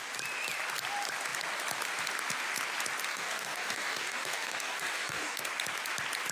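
Audience applauding: many people clapping at once, starting abruptly and keeping up a steady level.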